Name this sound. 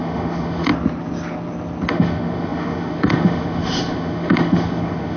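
clicks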